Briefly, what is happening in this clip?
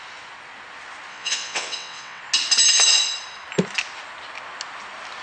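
Air impact gun firing in short bursts on tight suspension strut-to-hub fasteners.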